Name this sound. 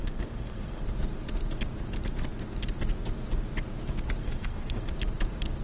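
computer keyboard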